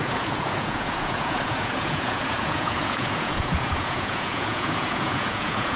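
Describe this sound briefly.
Small stream running over rocks: a steady rush of water, with a few faint knocks.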